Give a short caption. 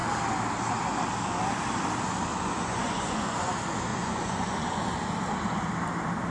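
Steady engine noise like passing road traffic.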